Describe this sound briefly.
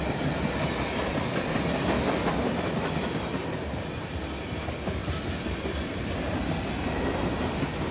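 Freight train of covered hopper cars and tank cars rolling past close by: a steady rumble and clatter of steel wheels on the rails.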